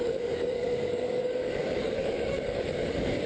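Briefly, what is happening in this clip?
Go-kart motor running at speed, heard onboard.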